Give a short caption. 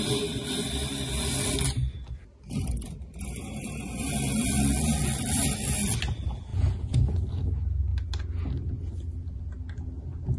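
M1 Garand rifle being taken apart by hand.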